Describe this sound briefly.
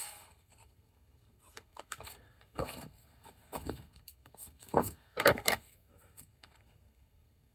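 Scissors cutting through a sheet of paper, with irregular snips, clicks and scratchy rustling. The blades are not cutting cleanly and are mangling the paper's edge.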